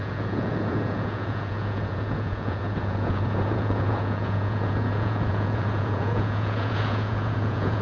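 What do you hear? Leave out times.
Motorcycle engine running at a steady cruise, heard from the moving bike over wind and road noise.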